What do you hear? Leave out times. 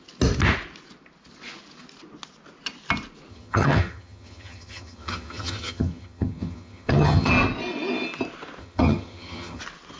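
NP435 truck transmission case and tail housing being moved and knocked against a wooden workbench.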